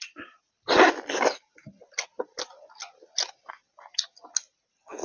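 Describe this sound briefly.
Close-miked chewing and wet mouth smacks of a person eating chicken curry with his fingers, in quick irregular clicks.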